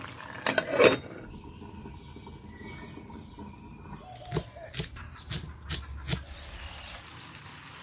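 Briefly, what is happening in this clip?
Vegetable slices frying in hot oil in a pan.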